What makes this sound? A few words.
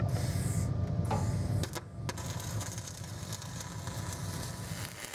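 welding arc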